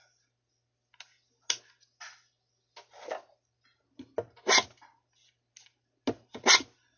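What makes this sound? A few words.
woodworking hand tool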